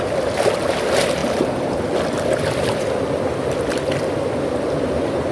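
Shallow mountain stream flowing steadily over a pebble bed and rock ledges.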